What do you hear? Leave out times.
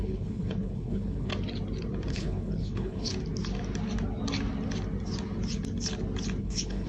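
Precision screwdriver bit turning a tiny bottom screw beside an iPhone's Lightning port.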